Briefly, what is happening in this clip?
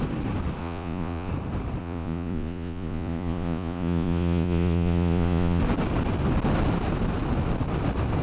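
Honda VFR800 Interceptor's V4 engine pulling under way.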